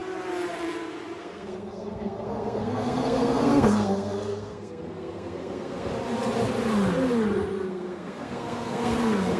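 Race car engines going past the fence: one car's engine note rises to a loud peak about three seconds in. Later the engine notes fall twice in quick steps, as cars shift down for the corner.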